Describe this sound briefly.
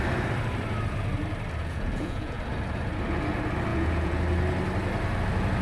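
Cabin sound of a 1996 Isuzu Cubic KC-LV280N city bus under way.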